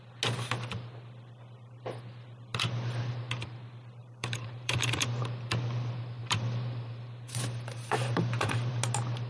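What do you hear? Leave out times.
Computer keyboard being typed on: irregular bursts of keystrokes with short pauses between them, over a faint steady low hum.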